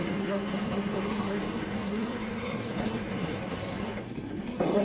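WMF automatic coffee machine running as it pours espresso from twin spouts into a cup of frothed milk for a cappuccino: a steady mechanical hum. About four seconds in the hum drops away, and a louder, brief noise of a different kind follows near the end.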